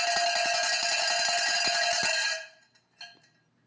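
A cowbell rung rapidly and continuously, with loud clanging strokes, stopping abruptly about two and a half seconds in. A few faint knocks follow.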